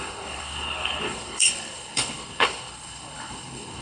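Small scissors snipping off excess crochet thread: one sharp snip about one and a half seconds in, followed by two fainter clicks of the blades.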